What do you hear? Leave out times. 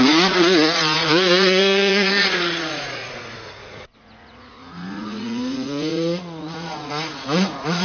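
Suzuki RM80/85 two-stroke single-cylinder dirt bike engine revving hard, its pitch climbing and dropping again and again with throttle and gear changes.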